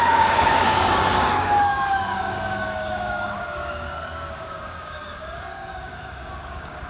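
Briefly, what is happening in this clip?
Fire engine siren wailing, its pitch sliding slowly down as it fades into the distance while the truck drives away.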